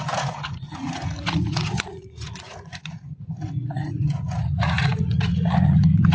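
Gravel and small stones crunching and scraping as a plastic toy excavator and toy dump truck are handled and pushed over loose gravel, in irregular short crackles over a steady low hum.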